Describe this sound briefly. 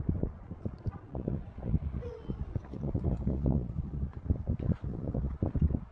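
Wind buffeting a phone microphone outdoors: irregular low rumbling gusts that come and go.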